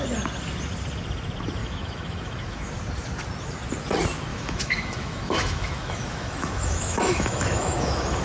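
Tennis ball struck hard by a racket twice: a serve about four seconds in and a louder stroke about three seconds later, with fainter knocks of the ball in play between them. Birds chirp faintly near the end.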